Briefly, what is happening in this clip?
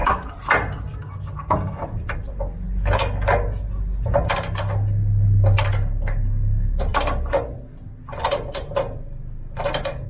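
Ratchet socket wrench clicking as it turns the 17 mm bolt of a rear bump stop mount.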